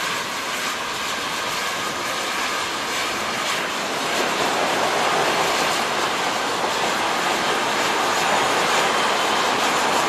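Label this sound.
steam train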